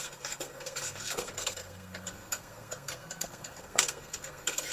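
Metal spoon stirring noodles in a stainless steel pot of water, giving faint scattered clinks and taps against the pot, with a sharper clink about four seconds in.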